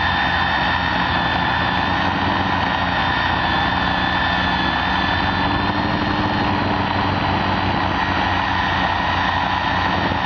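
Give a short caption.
Xaircraft 600 v2 quadcopter's electric motors and propellers running in flight, heard up close from a camera on one of its arms.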